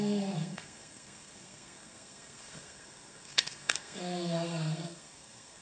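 A dog snoring: two drawn-out snores, one right at the start and one about four seconds in. A couple of light clicks come just before the second snore.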